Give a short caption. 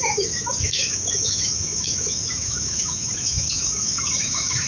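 Steady hiss of a fast-flowing river, with scattered short bird chirps and a few light clicks.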